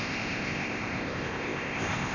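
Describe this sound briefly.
Heavy rain pouring onto a flooded street while traffic drives through, tyres hissing on the standing water.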